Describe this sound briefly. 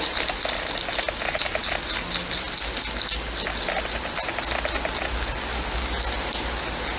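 Lop-eared rabbit chewing leafy greens.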